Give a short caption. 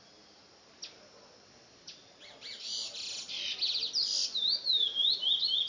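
A caged songbird singing without a break.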